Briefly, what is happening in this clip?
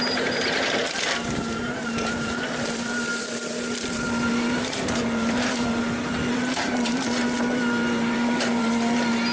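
Komatsu hydraulic excavator's diesel engine running steadily under load while it uproots trees, its drone stepping slightly up and down in pitch as the hydraulics work, with scattered short cracks and clicks.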